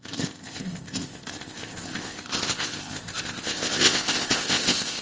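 A plastic snack packet crinkling as puffed snacks are shaken out of it into a plastic carrier bag, with a dense crackle that grows louder in the second half and stops just before the end.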